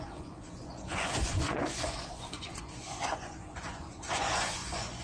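Paper pages of a softcover coloring book turned by hand: a soft rustle and swish about one and a half seconds in, and a fainter one near the end.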